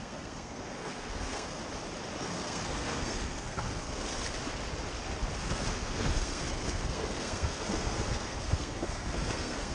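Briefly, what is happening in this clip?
Sea surf washing and breaking over jetty rocks, with wind buffeting the microphone.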